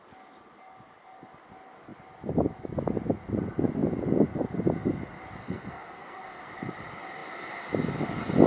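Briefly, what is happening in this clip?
Two JR East E531-series electric trains passing each other on the double track below.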